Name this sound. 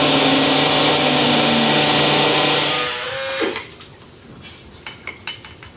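honing machine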